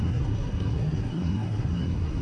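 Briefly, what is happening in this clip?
Steady low rumble inside the cockpit of a parked Airbus A320 before engine start.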